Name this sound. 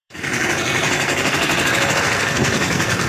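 vehicle engine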